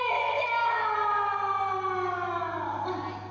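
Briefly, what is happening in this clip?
A woman's voice singing in Vietnamese tuồng style.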